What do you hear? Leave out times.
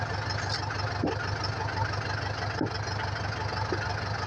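A tractor engine idling steadily.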